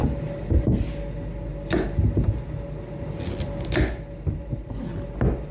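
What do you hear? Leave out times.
Kitchen knife cutting yellow carrots on a wooden cutting board.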